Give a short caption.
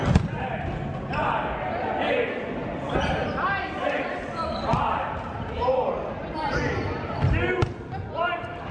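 Rubber dodgeballs bouncing and thudding on a hardwood gym floor, with several sharp impacts, over a steady din of players' voices echoing in a large gym.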